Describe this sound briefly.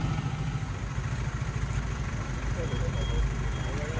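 Road-rail vehicle's diesel engine running steadily at low revs as the truck is manoeuvred to line up on the light rail track.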